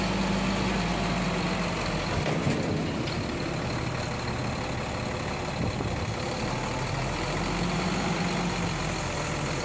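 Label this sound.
truck engine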